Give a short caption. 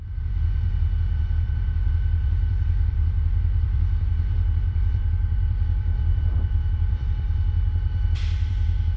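Diesel-electric freight locomotive engine running steadily.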